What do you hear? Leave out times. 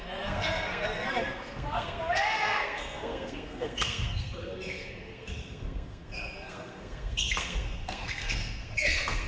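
Badminton rallies in a large, echoing gym hall: repeated sharp hits of rackets on shuttlecocks and footfalls on the wooden floor, with people talking throughout.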